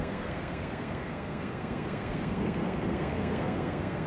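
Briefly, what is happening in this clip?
Ocean surf.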